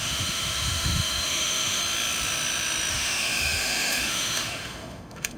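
Milwaukee M12 ProPress battery press tool running through a press cycle, crimping a Zoomlock fitting onto copper refrigerant pipe. Its motor gives a steady whine that sinks slightly in pitch as it works, rises briefly and stops after about four and a half seconds, followed by a couple of clicks.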